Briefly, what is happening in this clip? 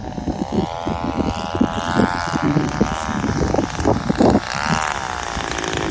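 Propeller engine of a large radio-controlled scale warbird flying overhead: a steady drone whose pitch wavers up and down as it passes and changes throttle.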